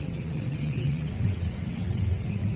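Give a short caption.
Insects shrilling steadily in riverside forest.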